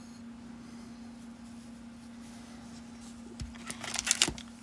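A faint steady hum for about four seconds, then the crinkling rustle of a foil trading-card pack being pulled from the box by hand.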